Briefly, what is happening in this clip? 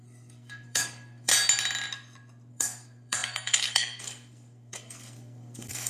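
Hand hammer striking a red-hot 5/8-inch steel bar on an anvil, about a dozen irregular blows in short groups, each with a bright metallic ring, while a tong blank is forged.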